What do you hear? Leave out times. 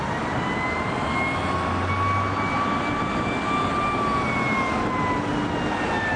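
Fire engine siren wailing: one slow rise and fall in pitch.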